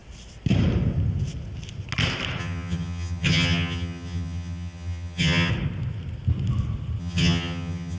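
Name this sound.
football kick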